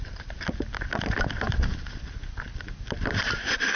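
Irregular clicks, knocks and rubbing of an action camera being jostled and swung about, over a rough noisy background.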